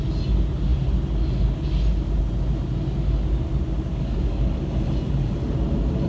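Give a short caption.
Freight train rolling past, a steady low rumble heard muffled from inside a car.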